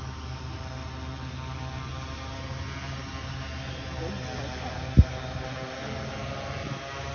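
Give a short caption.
Rotors of a small homemade multirotor spraying drone whirring steadily as it hovers and flies low, a hum of many tones that wavers slightly in pitch.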